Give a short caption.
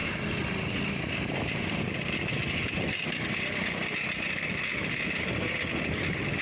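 Motorcycle running at riding speed, with wind rushing over the microphone; a steady, dense rumble.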